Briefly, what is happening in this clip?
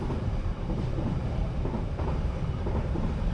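Container freight train passing over a level crossing.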